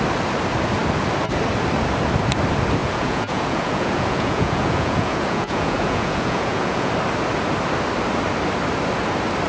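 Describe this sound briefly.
Steady rushing of waterfalls pouring down the valley walls, with some wind on the microphone.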